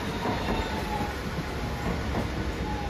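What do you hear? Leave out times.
Hiroshima Electric Railway Green Mover APEX (5200 series) low-floor tram pulling in alongside the platform, its running noise steady, with a series of knocks as the wheels cross the track joints.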